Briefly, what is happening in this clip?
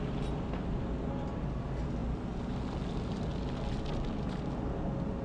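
Kobelco hydraulic excavator's diesel engine running steadily under working load.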